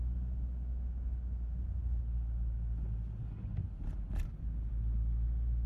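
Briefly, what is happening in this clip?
Steady low rumble of a car driving on a highway, heard from inside the cabin: engine and tyre noise.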